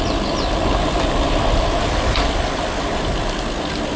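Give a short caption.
Wind rumbling on the microphone and bicycle tyres rolling along a trail, steady.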